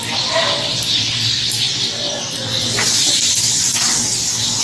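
Breaded spaghetti fingers sizzling in shallow hot oil: a steady frying hiss with scattered crackling pops. It grows louder about two and a half seconds in, as a second finger is laid into the pan.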